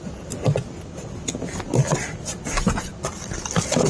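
Cardboard boxes being handled and opened: scattered light taps, scrapes and rustles of packaging, a few each second.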